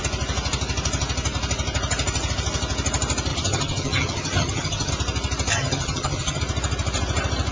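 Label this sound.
truck engine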